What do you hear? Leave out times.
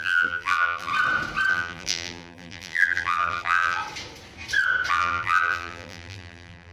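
High-pitched dog barking.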